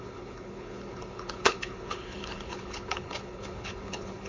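Small clicks and taps of a cosmetics package being handled and opened by hand, with one sharper click about one and a half seconds in, over a faint steady hum.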